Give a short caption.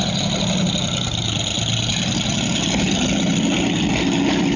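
Ferrari 250 LM's 3.3-litre naturally aspirated V12 idling steadily.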